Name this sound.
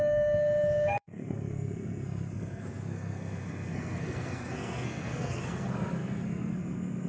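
level crossing bell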